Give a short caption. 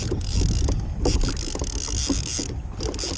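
Fishing reel under load from a hooked fish: mechanical clicking and ratcheting from the reel and its drag in spurts.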